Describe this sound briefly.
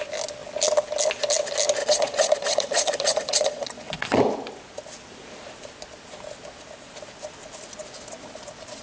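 Hand tools and metal parts clinking and knocking against a sheet-metal damper bracket as its nuts and carriage bolts are loosened: a few sharp knocks.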